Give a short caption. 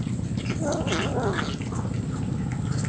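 A calico kitten chewing fish bones, making small, irregular wet crunches and clicks.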